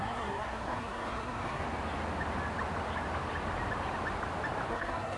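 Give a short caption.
Flickers calling faintly during courtship.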